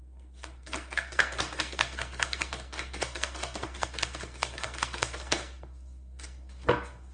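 Tarot deck being shuffled by hand: a fast run of card clicks for about five seconds, then a short pause and a single sharp tap.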